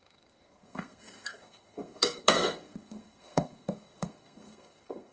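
A kitchen knife cutting through dough and knocking on the worktop, with a run of irregular sharp knocks and a longer clatter near the middle, then softer taps as the dough pieces are handled on the counter.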